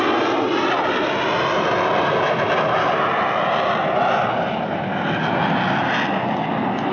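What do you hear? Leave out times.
The single Rolls-Royce Viper turbojet of an Aermacchi MB-339 PAN jet trainer, running loud and steady as the aircraft flies past, its tone shifting and wavering as it goes by.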